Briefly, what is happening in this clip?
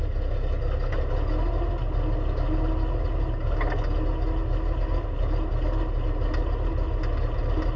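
Race car engine idling steadily with a low rumble, heard from inside the cockpit.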